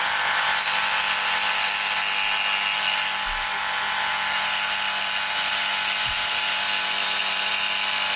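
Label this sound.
jigsaw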